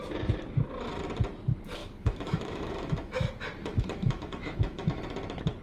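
A man crying and gasping for breath, over a steady low thumping beat of about three thumps a second.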